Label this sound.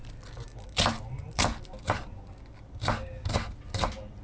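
knife chopping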